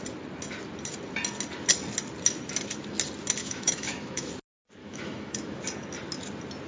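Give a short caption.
Wet hands pressing and shaping soft semolina dough, making many faint irregular sticky clicks over a low steady room hum.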